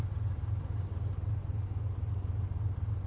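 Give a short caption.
Steady low drone of passing ships' engines.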